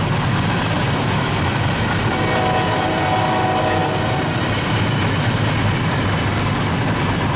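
Freight cars rolling past close by with a steady rumble and wheel clatter on the rails, while a diesel locomotive's air horn sounds from about two and a half to four and a half seconds in and again briefly near the end.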